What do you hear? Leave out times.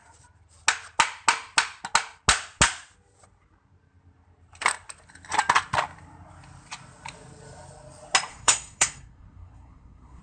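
Hammer blows on an electric motor's shaft and end cover, knocking the motor apart.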